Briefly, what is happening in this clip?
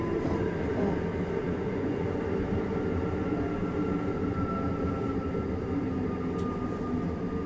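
Interior running sound of a JR Hokkaido 733 series electric multiple unit: a steady rumble of wheels on rail with the traction motor and inverter whine slowly falling in pitch as the train slows on approach to a station stop.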